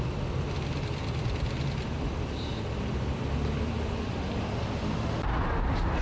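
Steady low rumble of street traffic. It gets louder and fuller about five and a half seconds in.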